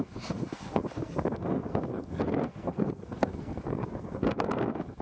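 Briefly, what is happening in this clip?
Strong desert wind buffeting the microphone in uneven gusts.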